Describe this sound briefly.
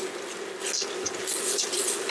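Silicone spatula stirring dry barley grains and diced onion in a stainless steel pot, scraping and rustling across the metal bottom as the barley toasts. A steady low hum runs underneath.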